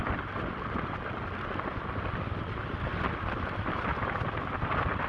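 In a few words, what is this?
motorcycle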